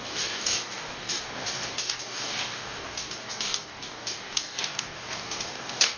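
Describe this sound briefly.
Crumpled brown kraft packing paper crackling and crinkling in a cardboard box as a cat shifts and digs through it.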